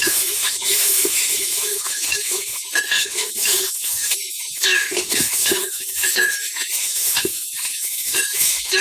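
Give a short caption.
Long metal spoon scraping and knocking against a brass pot while mutton is stirred and fried in masala, over a steady sizzle. The strokes come irregularly.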